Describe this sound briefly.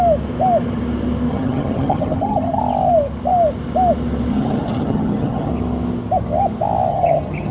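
Spotted dove cooing.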